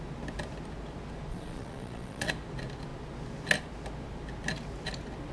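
A handful of small, sharp clicks and taps spread over several seconds, as a laptop processor is set down into its socket on a bare motherboard. A steady low hum runs underneath.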